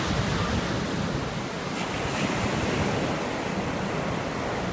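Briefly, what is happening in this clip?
Ocean surf breaking and washing up a shallow sandy shore.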